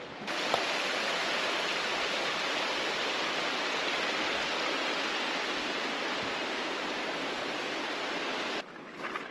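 Mountain creek rushing with a steady, even hiss. It starts abruptly about half a second in and cuts off suddenly near the end, leaving a few light knocks.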